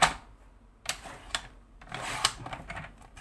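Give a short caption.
Sliding paper trimmer cutting a sheet of patterned paper.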